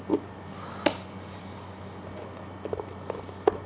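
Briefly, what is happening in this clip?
Meringue being scooped by hand out of a stainless steel mixer bowl: soft squishes and about a dozen light, irregular knocks and taps of the steel bowl, over a steady low hum.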